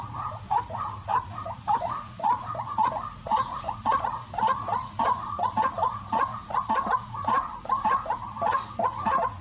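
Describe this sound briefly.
Female white-breasted waterhen calling from its cage.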